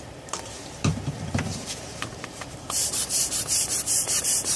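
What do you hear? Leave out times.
A tissue scrubbed quickly back and forth over a laptop motherboard to clean flux from around the graphics chip, in four bouts of fast hissy strokes.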